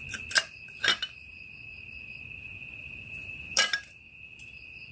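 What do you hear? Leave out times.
Metal clicks and clinks of a bolt and tools being handled at an open motorcycle clutch, with a few sharper knocks.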